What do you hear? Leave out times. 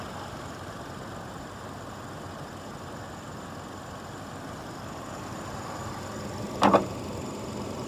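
2007 Chevrolet Colorado pickup engine idling steadily under an open hood.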